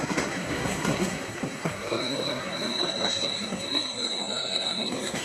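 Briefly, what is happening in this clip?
KAI CC206 diesel-electric locomotive and its passenger coaches passing close by, wheels clattering over the rails in a loud, steady rumble.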